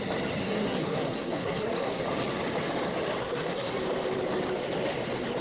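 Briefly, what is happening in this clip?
JR East E233-1000 series electric train pulling in, its wheels running loudly on the rails.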